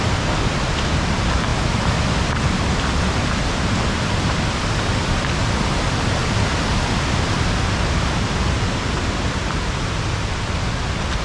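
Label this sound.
waterfall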